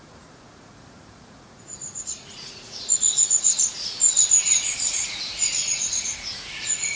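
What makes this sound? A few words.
bird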